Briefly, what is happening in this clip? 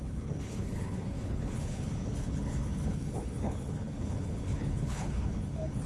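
Regional diesel railcar running, heard from inside the driver's cab: a low engine drone, with wheels squealing intermittently and clicking over points and rail joints.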